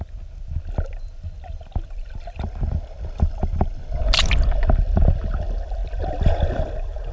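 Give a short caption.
Underwater sound picked up by the camera during a scuba dive: a diver's exhaled bubbles gurgling in bursts over a low rumble and scattered clicks.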